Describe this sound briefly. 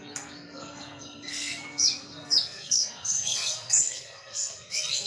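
Caged sunbird singing a fast, unbroken stream of high, sharp chirps and twittering trills.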